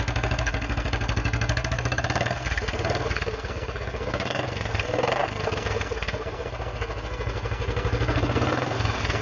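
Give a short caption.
Royal Enfield Bullet 350's single-cylinder four-stroke engine idling with its steady thump through the exhaust.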